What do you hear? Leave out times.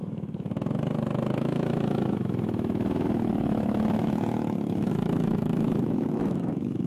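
Dirt bike engine running under way, heard on board the bike, its note rising and falling as the throttle is worked.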